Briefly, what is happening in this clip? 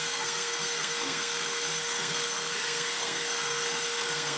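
4-axis CNC mill cutting gear teeth with a small end mill under flood coolant: a steady hiss of cutting and coolant with a constant spindle whine.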